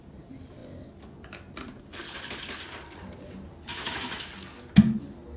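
Liquid poured into a plastic shaker bottle in two short pours, each a steady hiss lasting about a second. A sharp plastic click follows about four and a half seconds in as the shaker lid snaps shut.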